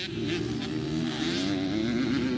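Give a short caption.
Dirt bike engine revving on a motocross track.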